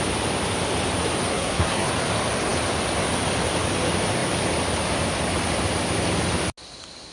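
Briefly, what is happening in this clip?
Loud, steady rush of a shallow rocky mountain stream running over rapids.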